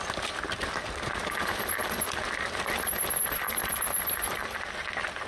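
Fat tyres of a recumbent trike crunching over a limestone gravel trail: a steady gritty crackle of stones under the wheels. A high, thin chirping trill comes and goes above it.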